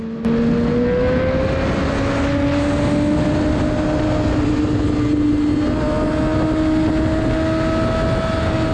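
Kawasaki ZX-6R sport bike's inline-four engine pulling hard under acceleration, heard from the rider's helmet with wind noise. It gets suddenly louder about half a second in, its pitch climbs slowly as the revs rise, and it fades out near the end.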